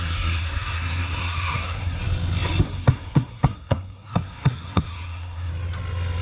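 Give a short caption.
Hand siding snips working the edge of a vinyl siding panel.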